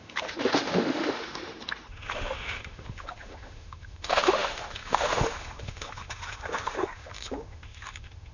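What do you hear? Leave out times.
Hooked smallmouth bass thrashing at the surface in shallow water beside a rocky shore, giving irregular bursts of splashing and sloshing.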